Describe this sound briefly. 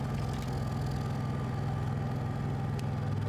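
Semi-truck diesel engine idling steadily.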